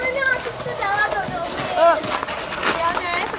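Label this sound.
children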